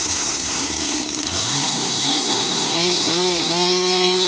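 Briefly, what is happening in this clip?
Stihl MS 362 two-stroke chainsaw with a Rapid Duro carbide chain, cutting through a crib of acacia (black locust) logs.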